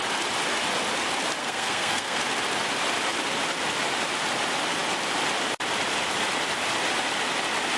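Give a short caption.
Heavy rain falling steadily, a dense even hiss of rain.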